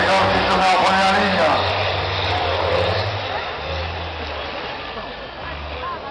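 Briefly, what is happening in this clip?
Race trucks' engines running as they pass on a dirt track and move away.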